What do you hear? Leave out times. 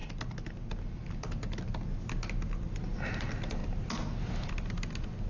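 Typing on a laptop keyboard: quick, irregular key clicks.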